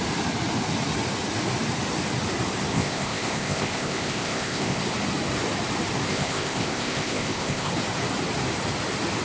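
Waterfall running high with strong, muddy floodwater, pouring over rock ledges and rushing over the rocks below: a steady, unbroken rush of water that does not change.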